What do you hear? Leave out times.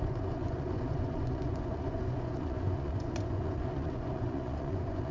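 Wood fire burning in a tile stove: a steady low rumble with scattered sharp crackles and pops.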